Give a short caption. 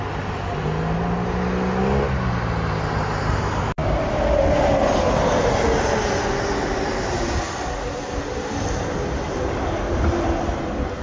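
Road traffic: vehicles on a multi-lane road, among them a bus.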